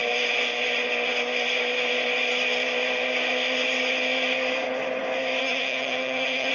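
Motorcycle engine running steadily at highway cruising speed, a constant whine, with wind rushing over the camera's microphone.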